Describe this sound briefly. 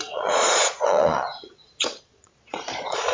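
Close-miked eating sounds.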